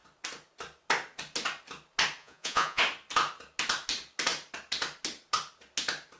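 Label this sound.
skin tapping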